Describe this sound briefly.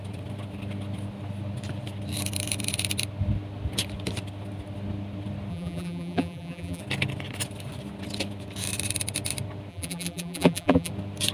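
Jute twine and cardboard being handled.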